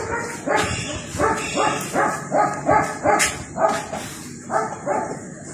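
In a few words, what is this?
dog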